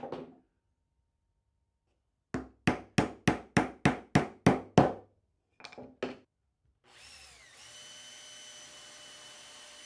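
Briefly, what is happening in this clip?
Claw hammer rapping on a wood scrap to drive a ball bearing into a hard maple block: a quick run of about five blows, a few lighter taps.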